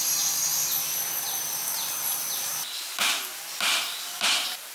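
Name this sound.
impact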